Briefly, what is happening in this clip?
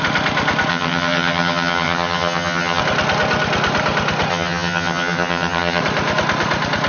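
Kubota RT140 walking tractor's single-cylinder diesel engine running steadily under load as it pulls a disc plough and cage wheels through paddy mud, with a fast, even firing beat.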